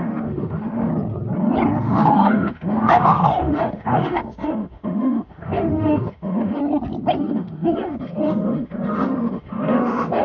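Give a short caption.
Several pit bull puppies growling continuously as they bite and tug at a cloth dangled over them in play.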